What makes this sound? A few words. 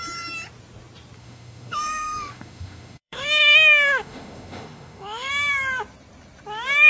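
cat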